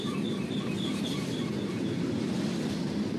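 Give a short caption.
Freight train cars rolling past close by: a steady rumble and clatter of steel wheels on rail.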